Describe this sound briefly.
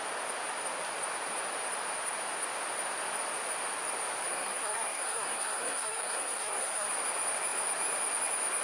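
A steady, high-pitched insect drone over the continuous rush of a nearby stream.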